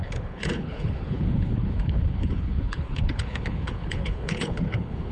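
Wind rumbling on the microphone, with a run of light metallic clicks and clinks, thickest in the middle.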